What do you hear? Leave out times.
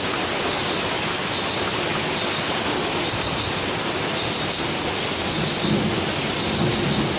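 Steady rain falling on the garden's leaves, grass and path, an even hiss that holds at the same level throughout.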